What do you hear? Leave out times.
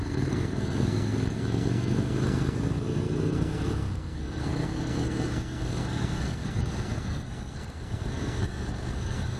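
Motorcycle engine heard from on board while riding, pulling up through the revs several times with brief drops in between, as on gear changes or rolling off the throttle.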